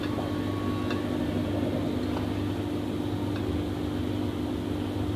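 A steady low hum, with a few faint light clicks of a spoon and small glass bowls being handled as chopped fruit is added to a bowl of custard.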